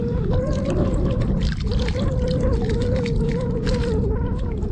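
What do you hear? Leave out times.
A steady mechanical whine, wavering slightly in pitch, over low wind and water noise.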